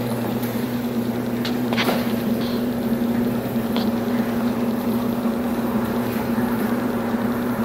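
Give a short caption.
Steady electrical hum of reef aquarium pumps running, with a few faint clicks.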